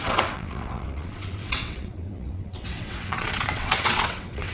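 Paper pages of a hardcover picture book being handled and turned: a few soft rustles, the longest a little past three seconds in.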